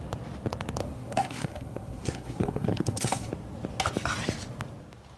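Metal scoopula scraping and tapping on a plastic weighing dish as calcium chloride powder is scooped out: a run of small irregular clicks and scratchy scrapes.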